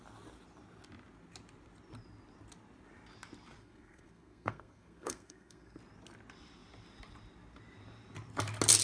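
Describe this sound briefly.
Plastic toy excavator and interlocking plastic building blocks knocking and clattering on a wooden tabletop as they are moved by hand.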